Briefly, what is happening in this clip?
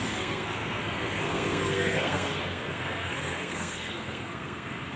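Road traffic: cars and motorbikes passing on a multi-lane street.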